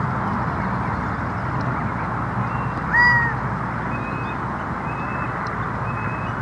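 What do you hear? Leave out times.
Male Gambel's quail calling.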